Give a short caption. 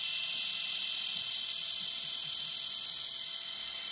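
Panasonic cordless impact driver running steadily in reverse, turning a spring balancer's tension adjuster counterclockwise to unwind the spring and release the cable tension.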